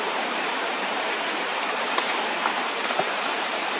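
Steady, even outdoor background hiss with no distinct source, and a few faint ticks around the middle.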